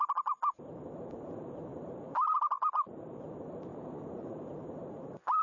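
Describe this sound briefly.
Zebra dove (perkutut) lure call.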